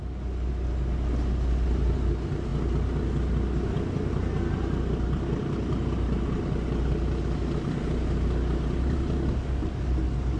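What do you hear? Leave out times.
Engines of an aluminium-hulled passenger boat running as it moves slowly past close by.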